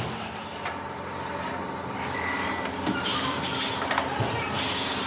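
Kausar multi-spindle drill press running with a steady drone, drilling bolt holes in a cast-aluminium motorcycle hub flange. A few light metallic clinks come about three to four and a half seconds in as the hubs are handled on the machine table.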